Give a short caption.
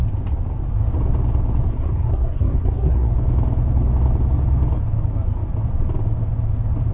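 Caterpillar C9 diesel engine of a 2004 Neoplan AN459 articulated transit bus, heard from on board with the bus under way.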